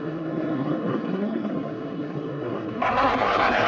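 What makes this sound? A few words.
roar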